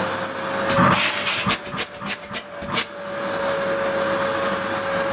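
Nilco S12 commercial tub vacuum cleaner running just after switch-on: a steady motor whine over a strong airy hiss. Between about one and three seconds in, the sound flutters in a run of quick pulses before settling steady again.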